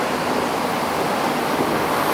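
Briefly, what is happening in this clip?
Sea water washing against a harbour wall.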